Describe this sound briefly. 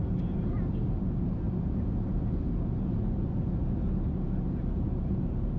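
Steady in-flight cabin noise inside a Boeing 747-400 airliner: a constant low rumble of airflow and engines. Faint, indistinct voices are heard now and then.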